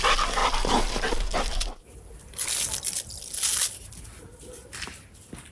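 A German shepherd panting close to the microphone, stopping abruptly about one and a half seconds in. A few short, crackly rustles follow, quieter.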